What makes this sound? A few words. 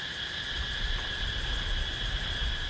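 insects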